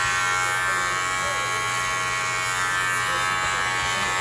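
Electric hair clippers running with a steady buzz as they are worked over a man's short hair at the back of the head.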